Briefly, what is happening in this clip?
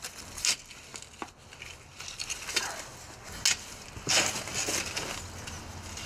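Dry leaves being scraped aside and a tool digging into damp soil, with sharp scrapes and crunching strikes at an irregular pace over a rustle of leaves and earth.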